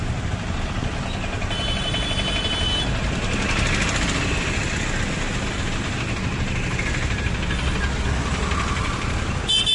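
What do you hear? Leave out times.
Steady engine and road rumble of a vehicle driving through town traffic.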